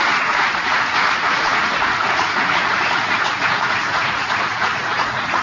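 Crowd applauding steadily, a dense patter of many hands clapping, dying down near the end.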